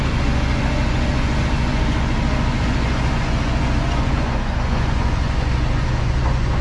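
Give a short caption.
CAT D11 bulldozer's diesel engine running steadily under load as the dozer pushes dirt with its blade, a deep, continuous drone.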